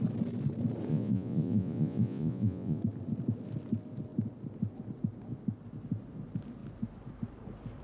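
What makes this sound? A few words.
heartbeat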